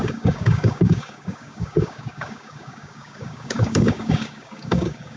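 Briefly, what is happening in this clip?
Computer keyboard keys and mouse buttons clicking at an irregular pace, singly and in short runs.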